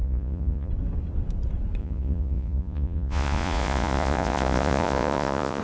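Low, steady road rumble inside a moving car. About three seconds in, a loud rushing noise cuts in abruptly, then fades away near the end.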